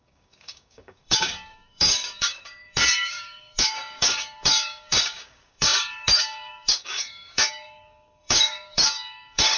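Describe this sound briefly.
Sword blades clashing.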